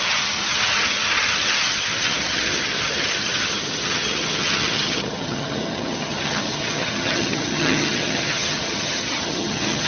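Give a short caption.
Vegetable lo mein noodles sizzling steadily in a hot cast iron wok while being stir-fried and tossed with a spatula.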